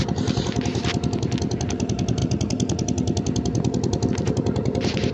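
A small engine running steadily, with a fast, even beat of many pulses a second.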